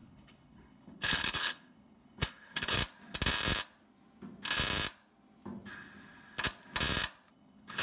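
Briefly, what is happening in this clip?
Wire-feed (MIG) welder tack-welding a steel roll pan to a pickup's rear sheet metal.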